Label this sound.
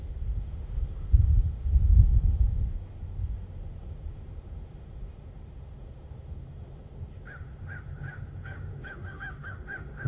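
bird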